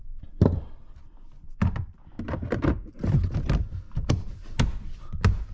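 Plastic cargo-area trim panels being pressed by hand and snapped into place: an irregular run of knocks and clicks, some in quick succession.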